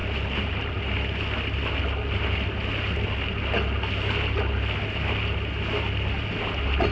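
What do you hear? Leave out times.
Steady wind buffeting the microphone over the rush of water past a moving boat's hull.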